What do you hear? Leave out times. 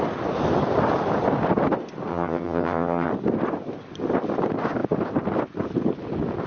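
Wind buffeting the camera microphone, rising and falling in uneven gusts.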